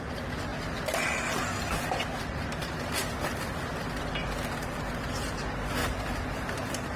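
Steady low machine hum under a few sharp clicks and knocks, clustered about one to two seconds in, with a few lighter ticks later: a battery strapping tool and plastic strap being handled on a compressed bale.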